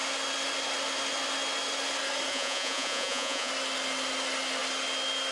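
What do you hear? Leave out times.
A spoon scrapes and knocks against a plate and a plastic bowl, in short separate strokes.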